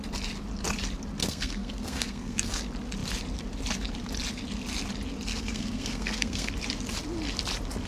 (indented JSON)
{
  "title": "Fußgängerbrücke an der Sonnenburger Straße, Unnamed Road, Berlin, Deutschland - S-bahn bridge",
  "date": "2021-12-13 23:41:00",
  "description": "Listening to the city In the middle of the small S-Bahn pedestrian bridge late at night.",
  "latitude": "52.55",
  "longitude": "13.41",
  "altitude": "51",
  "timezone": "Europe/Berlin"
}